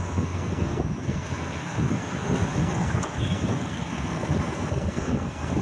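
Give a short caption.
Steady engine and road noise of a moving vehicle, heard from on board while riding through city traffic.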